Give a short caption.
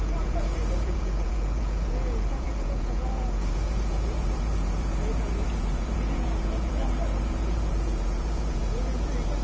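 Diesel engine of a Demag mobile crane running steadily under load while it holds and lowers a metro car.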